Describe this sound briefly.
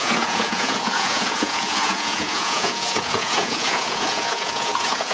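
Industrial shredding machine crunching and breaking up material.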